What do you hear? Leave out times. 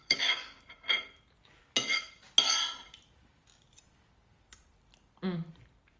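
Metal fork and knife scraping and clinking on a plate in clusters of short, ringing strokes with short pauses between them, scooping up the last scraps of food.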